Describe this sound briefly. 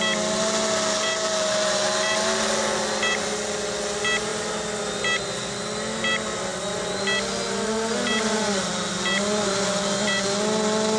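Cheerson CX-20 quadcopter's brushless motors and propellers humming in flight, the pitch wavering up and down as the throttle changes.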